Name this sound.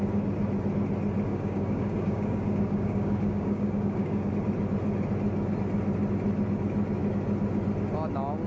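diesel locomotive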